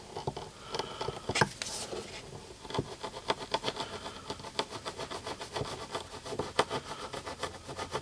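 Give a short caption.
A 3mm V-tool carving chisel pushed by hand through wood to cut grooves: faint scraping and a quick run of small ticks as it shaves.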